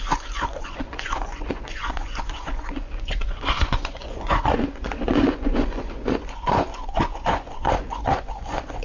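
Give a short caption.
Powdery frost ice being bitten and chewed: a dense, irregular run of crisp crunches, with a few louder bites.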